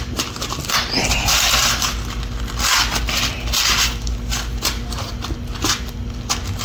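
Crinkling packaging and small clicks as a packet of Eagle Claw Aberdeen fishing hooks is handled and opened by hand, in short bursts about once a second.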